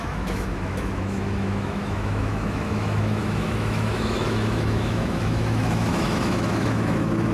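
Road traffic with a motor vehicle engine running nearby: a steady low hum that grows slowly louder.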